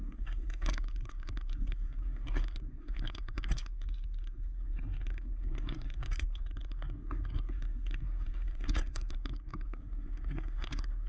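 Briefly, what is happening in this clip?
Mountain bike ridden over gravel and dirt singletrack, heard from a camera riding on the bike. There is a heavy, steady low rumble, with constant rattling clicks from the tyres on loose stones and from the bike's parts.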